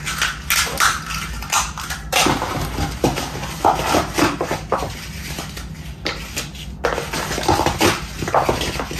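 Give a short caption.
A foil snack packet crinkling as it is crushed underfoot, and paper pulp egg cartons being torn and crushed by hand.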